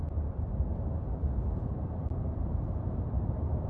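Road noise inside a moving car's cabin: a steady low rumble.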